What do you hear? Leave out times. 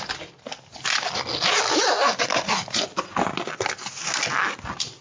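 Tent camper's corner zippers being run along the canvas, with fabric rustling and small clicks of handling.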